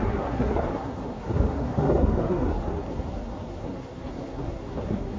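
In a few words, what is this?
thunder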